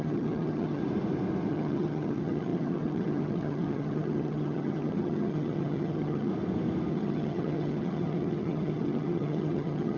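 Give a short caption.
Steady car engine and tyre noise heard from inside the cabin while driving slowly on snowy streets.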